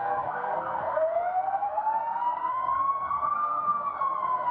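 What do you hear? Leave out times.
Ambulance siren wailing.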